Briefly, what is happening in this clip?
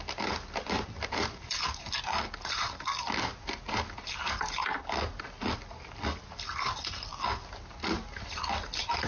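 A person biting and chewing hard round ice cubes: a dense, irregular run of sharp cracks and crunches that goes on without a break.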